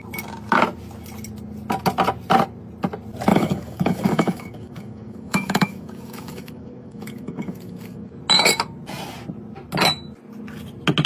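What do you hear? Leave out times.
Irregular sharp clinks, taps and knocks, some with a brief ringing, as glass jars and clear plastic storage containers are handled and filled: a plastic scoop working through beads in a glass jar, powder poured into a glass canister, packages set into a plastic bin.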